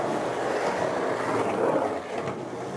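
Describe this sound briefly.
Skateboard wheels rolling over rough pavement.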